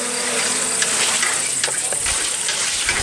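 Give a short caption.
Several hand scythes swishing through tall meadow grass in short, irregular strokes, over a steady high chirring of meadow insects.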